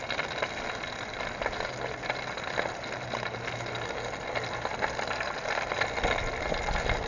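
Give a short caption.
Burger frying in an aluminium mess tin over a titanium alcohol stove: a steady sizzle with light crackles.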